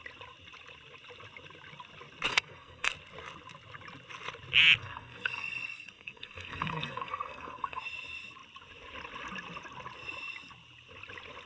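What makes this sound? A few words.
bubbles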